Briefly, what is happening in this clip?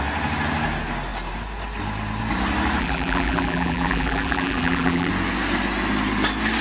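Heavy truck engine running under load as the truck crosses a wooden plank bridge, with a rising rumble and clatter.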